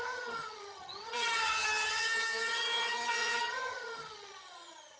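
Dong Cheng electric hand planer running with a loud, high whine. From just over a second in, its blades bite into teak with a rough hiss for a little over two seconds. Then the motor is cut off and the whine falls in pitch as the cutter spins down.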